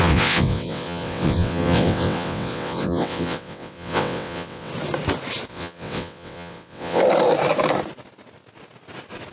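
Close rustling and scraping with several sharp taps, from hands and a shirt sleeve brushing and touching near the microphone. There is a louder rustle at the start and another about seven seconds in, with single taps in between.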